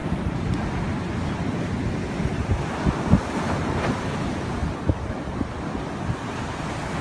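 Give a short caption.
Ocean surf breaking and washing up the beach.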